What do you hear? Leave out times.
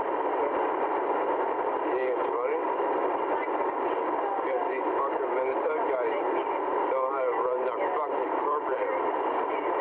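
A constant loud hiss with muffled voices under it that cannot be made out, like speech heard over a radio or a poor recorder.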